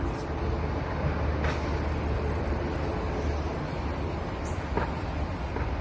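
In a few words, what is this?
insects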